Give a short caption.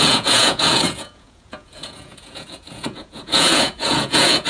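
Handsaw cutting through a wooden blank held in a vise.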